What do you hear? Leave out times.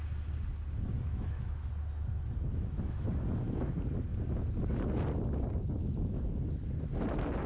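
Gusty wind buffeting the microphone.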